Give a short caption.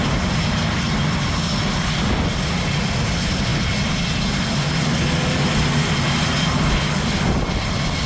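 Steady loud mechanical drone with a rushing hiss, with a few faint steady high whines on top, as a hose nozzle sprays de-icing fluid onto an aircraft.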